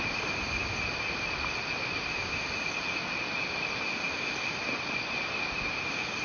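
Night insects, crickets among them, trilling steadily at a high pitch. A second, shriller trill comes and goes, and quick high chirps repeat over it.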